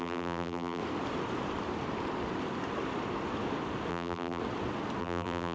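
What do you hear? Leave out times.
Steady rush of a fast-flowing river current over rocks.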